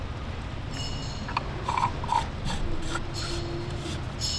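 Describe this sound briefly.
Plastic cap of a Toyota Supra's low-temperature coolant reservoir being twisted shut by hand.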